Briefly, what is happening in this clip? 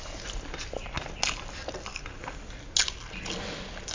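A person chewing and biting food close to the microphone, with scattered crunches.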